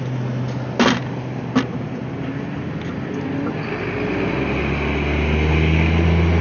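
Motorcade vehicles driving past, with engines running and tyre noise. There are two sharp knocks about a second and a half and one and a half seconds in. A deeper engine drone builds over the last few seconds as another vehicle approaches.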